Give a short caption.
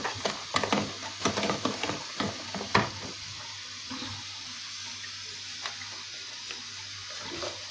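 Wire whisk beating cake batter in a plastic bowl.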